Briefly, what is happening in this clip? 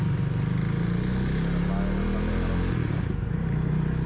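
Motorcycle engine running while riding; the engine note climbs.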